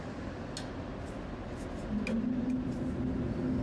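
A few light metallic clicks from an adjustable spanner working the pipe fittings on a train's pneumatic brake valve, over steady background noise. About halfway through, a low steady hum from unseen machinery comes in and becomes the loudest sound.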